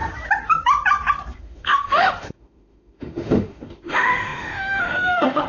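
A dog giving a quick run of short, high-pitched yips. After a brief silence comes a longer call falling in pitch, followed by more short calls.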